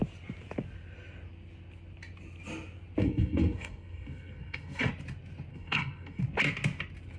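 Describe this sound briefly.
Clicks and knocks of a Shimano GRX crankset being worked loose and its spindle pulled out of the bike's bottom bracket: about ten separate sharp clunks.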